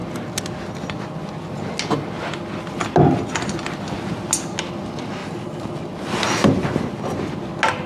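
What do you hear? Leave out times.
Handling noises as a braided metal oil hose is fed through an aircraft engine bay: scattered light clicks, taps and scrapes of the hose and fitting against engine parts.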